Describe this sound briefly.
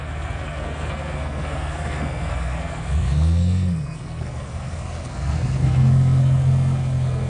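Toyota FJ Cruiser's engine running as it wades through deep water, with water churning and splashing around the body.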